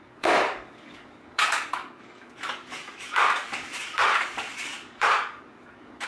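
Six sharp shots from a Crosman Legacy 1000 multi-pump pneumatic air rifle, about a second apart, each with a short ring-off in a small room.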